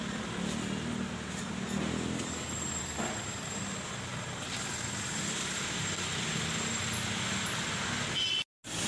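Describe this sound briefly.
Diesel engines running steadily, with a low drone from the truck and wheel loader and traffic noise behind.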